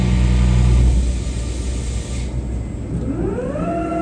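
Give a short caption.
Diamond-cut wheel lathe running a finishing pass on a Ford Raptor alloy wheel.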